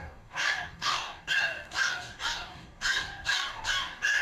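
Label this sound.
dog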